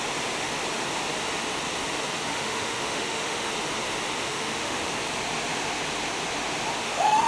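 Waterfall plunging into a rock pool, a steady rushing of falling water. Near the end a person's voice calls out briefly.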